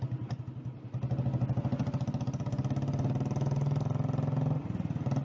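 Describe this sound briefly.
Motorcycle engine running with a fast, even pulse, getting louder at times as it is revved.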